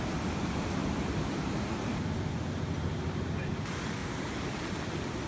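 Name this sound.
ocean surf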